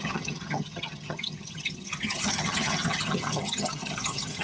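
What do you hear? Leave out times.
Running water splashing irregularly over ATV fuel pump parts as they are rinsed clean.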